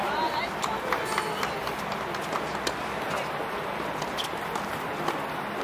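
Tennis balls being struck and bouncing on hard courts: irregular sharp pops, some louder and some fainter, over faint voices and footsteps.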